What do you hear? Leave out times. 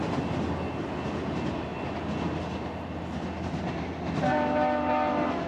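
VIA Rail passenger train hauled by an F40PH-2 locomotive receding at speed.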